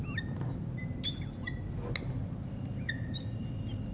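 Squeaks of writing on the board as a line and a circled equation number are drawn: a few short, high-pitched chirping squeaks that slide in pitch, one near the start and a cluster in the second half.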